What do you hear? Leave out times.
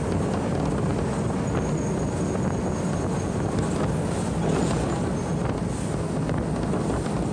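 City bus diesel engine, the MWM engine of a Marcopolo Torino, running under way as heard from inside the passenger cabin, a steady rumble mixed with road noise.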